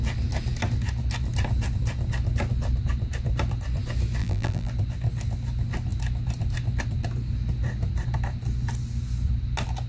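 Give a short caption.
Small screwdriver turning screws into the metal frame of a Mac Mini: a quick run of light clicks and scrapes from the bit in the screw heads.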